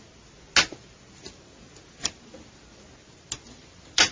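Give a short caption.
Sharp clicks from the detented rotary knob of a Bendix King KLN 89B GPS being turned step by step to dial in letters.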